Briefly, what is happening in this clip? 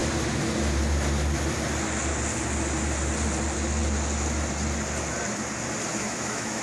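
Whitewater river rapids rushing steadily.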